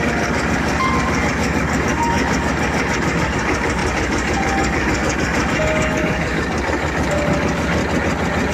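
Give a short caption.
T-25 tractor's two-cylinder air-cooled diesel running steadily with its even chugging beat as the tractor drives, with a few short, steady notes at different pitches heard faintly over it now and then.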